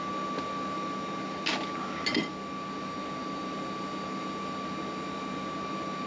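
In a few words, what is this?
machine hum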